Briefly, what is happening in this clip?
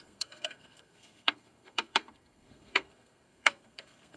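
Irregular light clicks and taps of hands and parts being handled in a car's engine bay.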